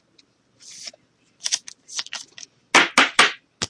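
Baseball trading cards handled by hand on a tabletop: scattered light clicks and rustles, then a quick run of four sharp card snaps about three seconds in, with a few softer ones after.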